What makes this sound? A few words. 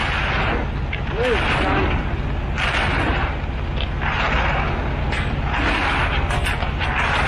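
concrete rake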